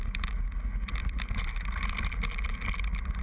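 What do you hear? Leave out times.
Steady rumble and rush from a mountain bike riding down a stony gravel track: tyres on loose rock and wind on the bike-mounted camera's microphone, with a few faint rattling ticks.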